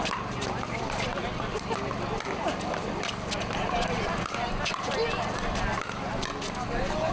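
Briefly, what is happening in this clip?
Pickleball paddles hitting the hollow plastic ball in a rally.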